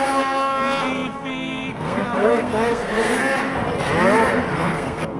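Polaris Pro RMK 800 snowmobile's two-stroke engine revving up and down as the sled carves through deep powder, its pitch swelling and falling over and over.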